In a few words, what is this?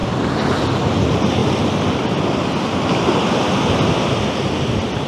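ocean surf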